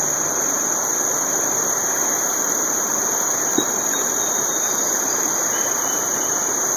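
Steady rushing outdoor background noise with a constant high hiss, and a single faint click about three and a half seconds in.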